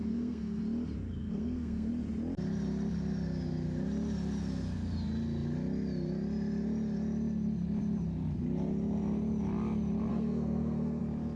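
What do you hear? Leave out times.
ATV engine running under throttle on a muddy, water-filled trail, its revs rising and falling as it is ridden.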